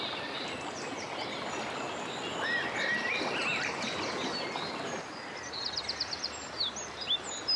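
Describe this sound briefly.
Several songbirds singing in overlapping phrases of trills and chirps over a steady background hiss.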